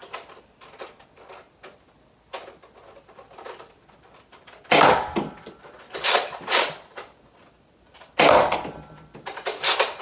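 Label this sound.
toy blaster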